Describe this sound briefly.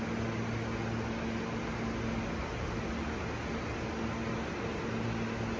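A subway train approaching through the tunnel toward the station: a steady rumble with a low hum running under it.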